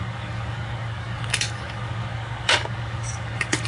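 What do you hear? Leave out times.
A hand-twisted spice grinder clicks and rasps over a stainless steel bowl.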